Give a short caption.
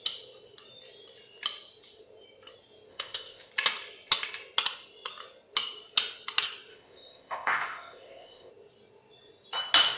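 Spoon scraping and clinking against a small ceramic bowl as crushed roasted peanuts are spooned out onto a noodle salad: a string of short clinks and scrapes.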